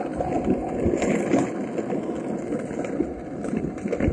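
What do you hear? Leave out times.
Skateboard wheels rolling over asphalt, a continuous gritty rumble broken by scattered clacks and knocks.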